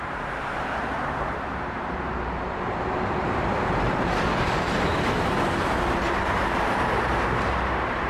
Under overpass, Rzgowska/Śląska, this place is like a tunnel.
Four car and two tramway lanes.
Łódź, Poland, 9 February 2012